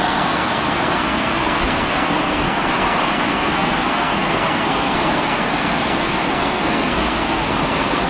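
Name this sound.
water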